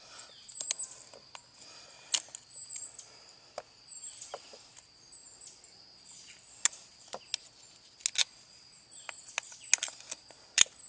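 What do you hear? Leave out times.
Scattered sharp clicks and taps, metal on metal, as the bent tang of a freshly installed Heli-Coil thread insert is worked at in a wheel hub's bolt hole. Birds chirp softly in the background.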